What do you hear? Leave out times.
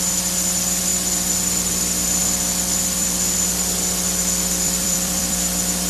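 Steady electrical mains hum with a faint hiss and a thin high tone, unchanging throughout.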